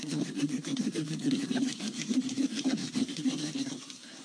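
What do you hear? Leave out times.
Sledopyt folding hand saw cutting through a thin, frozen standing tree trunk near its base in quick back-and-forth strokes.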